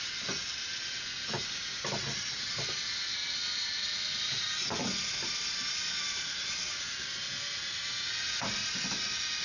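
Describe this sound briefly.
Lego Mindstorms EV3 walking elephant robot: its motors and plastic gear trains whir steadily while it walks, with irregular clicks and knocks from the gears and legs.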